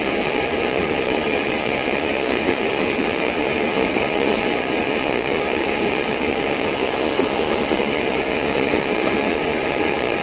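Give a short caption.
Electric multiple-unit commuter train at a station platform.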